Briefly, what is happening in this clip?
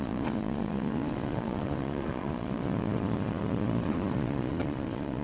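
Hino semi-truck's diesel engine running under way, heard from inside the cab.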